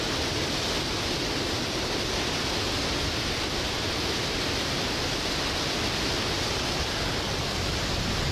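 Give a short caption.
Hurricane wind and rain: a steady, loud rush of noise with no breaks.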